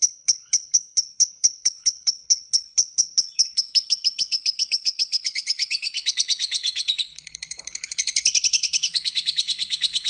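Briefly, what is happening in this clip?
Fischer's lovebird giving its long 'ngekek' chatter.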